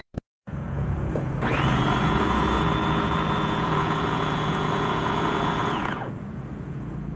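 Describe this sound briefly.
Motor of a small electric capsule-style food chopper running with its blades chopping vegetables, with a steady high whine.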